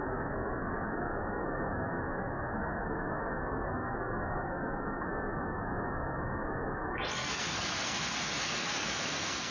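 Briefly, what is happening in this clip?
Waterfall: white water pouring down rocks, a steady rushing noise that sounds muffled, with nothing above the low and middle range.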